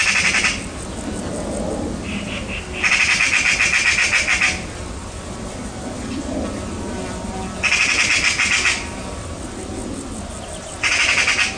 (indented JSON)
{
  "title": "Saint-Martin-de-Nigelles, France - Anxious magpie",
  "date": "2018-07-19 10:50:00",
  "description": "Near the nest, an anxious magpie, because I stay here since ten minutes without moving.",
  "latitude": "48.62",
  "longitude": "1.60",
  "altitude": "130",
  "timezone": "Europe/Paris"
}